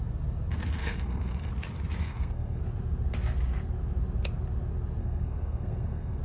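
Scissors snipping cucumber stems: three sharp snips over about three seconds, the first the loudest, with leaves rustling as the vines are handled.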